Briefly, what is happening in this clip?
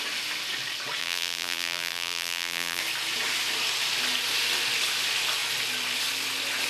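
Chicken pieces frying in oil in a pan.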